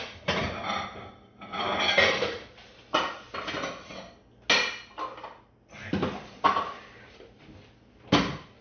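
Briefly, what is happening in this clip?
Kitchen bowls and utensils being handled: a bowl and spoons clattering and knocking on the counter in a string of separate knocks and clinks.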